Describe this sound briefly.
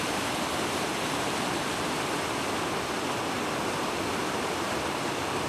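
Whitewater rapids of a mountain river rushing steadily, an even wash of water noise with no breaks.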